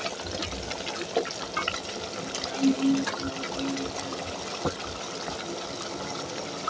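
A pot of meat stew boiling: faint, steady bubbling with many small pops, and one sharper click a little past the middle.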